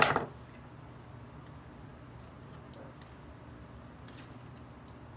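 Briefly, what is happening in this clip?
Hard plastic Gundam model kit parts clicking and snapping in the hands as they are handled and fitted: a dozen or so scattered sharp clicks at uneven gaps.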